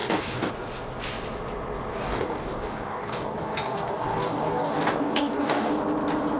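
Small objects on a dresser top being picked up and moved about, giving scattered knocks and clicks over a steady drone.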